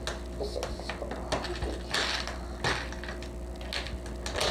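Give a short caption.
Best-Lock plastic building bricks clicking and clattering as the pieces are handled and pressed together, in irregular, scattered clicks.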